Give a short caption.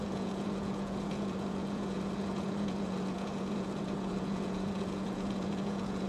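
A steady low machine hum with a single strong tone and fainter overtones, unchanging in level.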